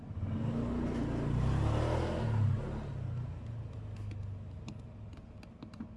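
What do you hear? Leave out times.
A motor vehicle passes close by.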